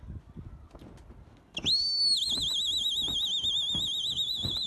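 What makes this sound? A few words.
whistle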